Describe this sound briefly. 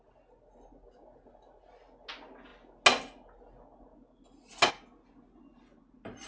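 Kitchen knife knocking on a cutting board while slicing garlic cloves.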